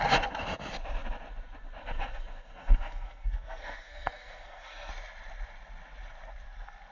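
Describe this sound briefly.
Wind buffeting the microphone and water washing along the hull of a sailing yacht under way.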